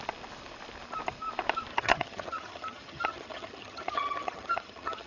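Mountain bike rattling and clicking over a bumpy grass-and-gravel trail, with a sharp knock about two seconds in. Short high squeaks come irregularly through it.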